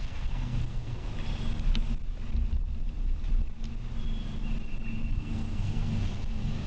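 Loud, steady low rumble, with a few faint, brief high chirps over it.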